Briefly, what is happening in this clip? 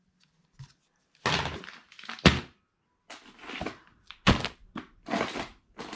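Irregular knocks, thunks and rustling from objects being handled, moved and set down, with short silent gaps between.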